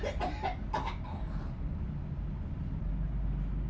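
A metal spoon scraping and clacking against a steel bowl while stirring minced meat and chopped onions, a few short strokes in the first second or so. A steady low rumble runs underneath and grows louder about three seconds in.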